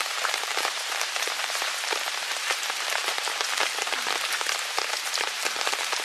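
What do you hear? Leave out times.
Steady heavy rain falling.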